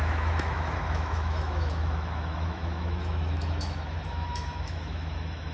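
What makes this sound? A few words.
traffic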